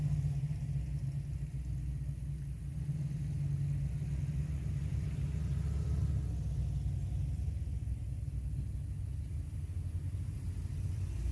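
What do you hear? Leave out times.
Classic cars driving past in a procession, their engines making a steady low rumble.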